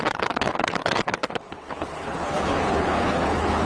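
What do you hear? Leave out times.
Vehicle driving at highway speed, heard from inside with the side window open: a dense rush of wind and road noise over the engine.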